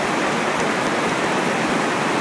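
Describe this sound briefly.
Heavy rain pouring down onto wet paving, a steady, unbroken hiss of falling rain and splashing water.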